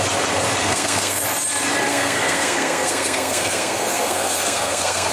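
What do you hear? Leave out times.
Diesel-hauled passenger train passing close by.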